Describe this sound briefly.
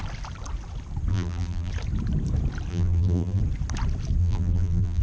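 Kayak paddling: the blades of a double paddle dipping and splashing in the water, stroke after stroke, with drips and water lapping at the hull.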